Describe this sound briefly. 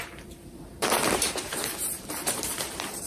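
Crinkling and rustling as something is handled, in irregular crackles with many small clicks.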